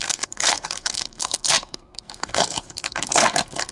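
Foil trading-card pack wrapper being torn open and crinkled by hand: a run of irregular, sharp crackling rips.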